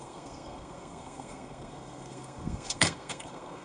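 A dull thump and a sharp click with a few lighter clicks about three seconds in, as a small corroded metal find is set down on a board, over a faint steady hum.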